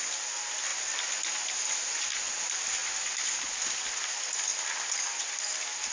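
Dog eating dry kibble from a metal bowl: irregular crunching and sharp clicks of food against the bowl.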